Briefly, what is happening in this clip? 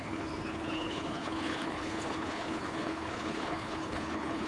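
Steady machine hum over an even background noise.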